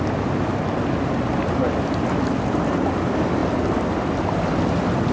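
Steady rushing of water stirred up by a bulk-carrier lake freighter passing close by.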